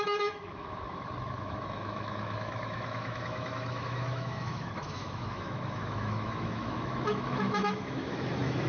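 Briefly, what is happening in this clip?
Diesel engines of heavy Scania and Volvo tractor units running as the trucks pull out and approach, growing steadily louder.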